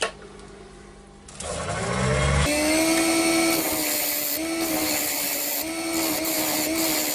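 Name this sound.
wood lathe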